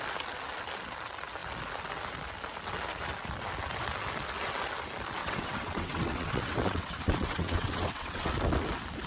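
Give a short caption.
Heavy rain falling steadily, a dense even hiss.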